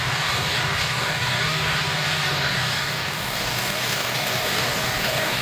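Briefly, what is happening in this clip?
EMD SD40-2 diesel-electric locomotive, with its 16-cylinder two-stroke 645 engine, running steadily under power as it pulls a freight train, with a steady whine through it. It is heard from a vehicle driving alongside.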